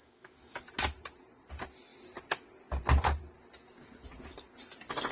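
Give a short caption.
Plastic battery pack case of a Ninebot Segway Mini clicking and snapping as its clips are pried apart with pry tools. Light scattered clicks come first.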